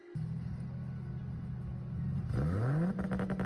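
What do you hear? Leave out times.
Turbocharged Toyota 2JZ-GE straight-six idling, heard from the exhaust.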